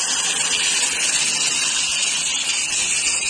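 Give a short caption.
Handheld electric grinder with a sanding disc running steadily against a travertine wall: a high-pitched whine over a grinding hiss as the stone is sanded.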